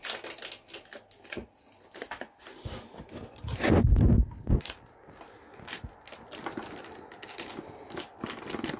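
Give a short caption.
Clear cellophane wrap on a perfume box crinkling and tearing as it is peeled off by hand.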